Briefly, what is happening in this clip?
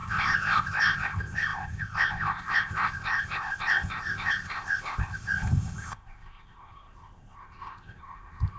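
A flock of domestic turkeys and chickens calling together, turkey gobbles mixed with chicken clucking.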